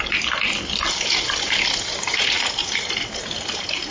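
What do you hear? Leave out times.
Rolls of battered food deep-frying in a pan of oil.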